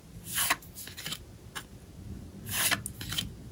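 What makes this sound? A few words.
trading cards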